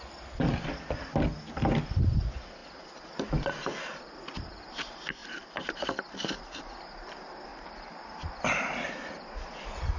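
Irregular wooden knocks and clunks as a wooden shim is worked in under a timber beam and tools are set down on plank staging, with a brief scrape about eight seconds in. Crickets chirp steadily in the background.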